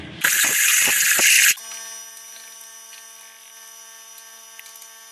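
Compressed air from a blow gun blasting for about a second into the flathead V8's valve port to clear crud from behind a valve, stopping abruptly. A faint steady electrical hum follows.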